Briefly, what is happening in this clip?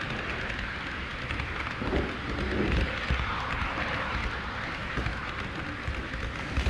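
HO-scale model train running on KATO Unitrack sectional track, heard from a camera riding on the train: a steady rattling hiss of wheels and motor.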